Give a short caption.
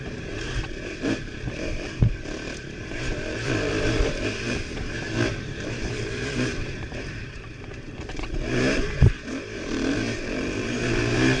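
KTM dirt bike engine running hard on a woods trail, revving up and backing off again and again with the throttle, with knocks and clatter from the bike over the rough ground.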